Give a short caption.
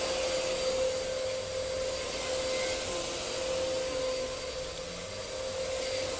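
Bagless upright vacuum cleaner running on carpet, its motor giving a steady whine while the rush of suction swells and fades with each push and pull of the head.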